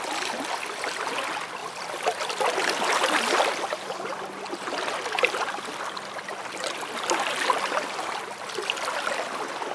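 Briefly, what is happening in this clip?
Small waves lapping on a sandy lake shore.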